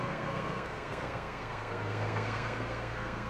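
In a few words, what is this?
tractor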